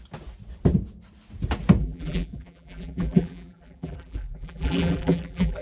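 A camper's wooden pull-out couch base being pushed back in and its cushions shifted: a series of knocks and thumps, with a longer rustling slide about five seconds in.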